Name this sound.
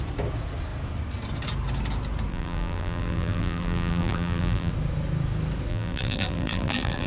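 road traffic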